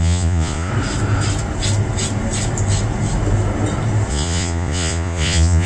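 Double-edge safety razor with a Derby Premium blade scraping through stubble on a lathered cheek: a run of short, faint strokes, a few a second.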